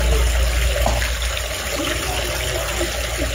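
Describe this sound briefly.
Water trickling and running steadily, as from a small stream.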